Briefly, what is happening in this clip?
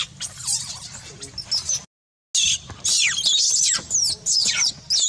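A baby macaque screaming in distress after being kicked: a rapid run of shrill, high-pitched cries, many falling sharply in pitch.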